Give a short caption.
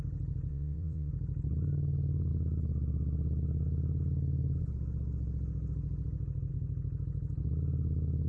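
Yamaha MT-07's 689 cc parallel-twin engine and exhaust under way, heard raw without wind noise. Its pitch climbs as it accelerates and drops back several times.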